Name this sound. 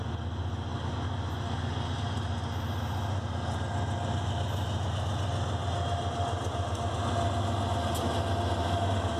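diesel locomotive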